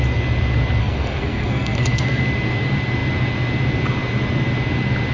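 A steady mechanical drone with a low hum and a thin, constant high whine, with a few faint clicks a little over one and a half seconds in.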